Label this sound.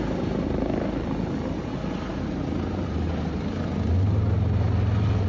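helicopter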